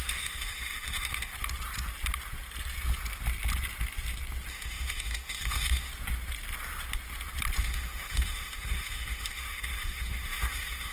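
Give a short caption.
2007 Trek Top Fuel mountain bike descending a rough gravel trail at speed.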